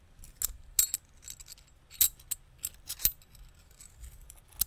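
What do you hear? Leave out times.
Metal wires of a wire sculpture clicking, ticking and jangling against each other as a body shifts inside it.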